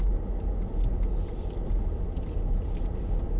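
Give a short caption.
Steady low rumble of engine and tyre noise heard from inside the cabin of a Mercedes-Benz GL-Class driving over a gravel car-park surface, with a few faint ticks and knocks.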